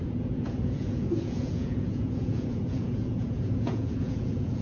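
Steady low rumbling hum with two faint brief rustles, about a second apart from the start and near the end.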